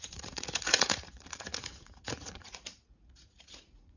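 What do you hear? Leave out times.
Foil wrapper of a trading-card pack being torn open and crinkled by hand.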